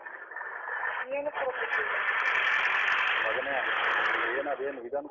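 Loud, steady hiss of static-like noise, about four seconds long, over muffled speech: audio disturbance in a poor-quality, narrowband recording.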